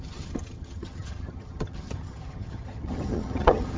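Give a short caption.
Wind rumbling on the microphone aboard a small boat, with scattered knocks and clicks.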